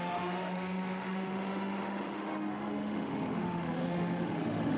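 Race car engine heard on board, holding a steady note that edges up and then drops to a lower pitch about three seconds in.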